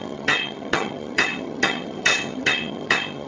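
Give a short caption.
Blacksmith's hand hammer forging a red-hot small steel bar on an anvil.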